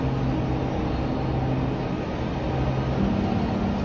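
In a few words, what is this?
wind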